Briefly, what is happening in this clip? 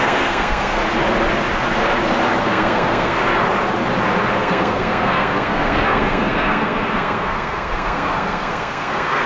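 Jet airliner passing, its engines making a steady rush of noise with a faint high whine.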